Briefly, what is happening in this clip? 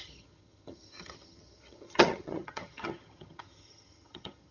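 Scattered clicks and knocks of hands working at the inside of a desktop PC, as parts are pried at while freeing the motherboard.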